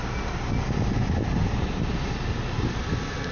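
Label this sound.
car interior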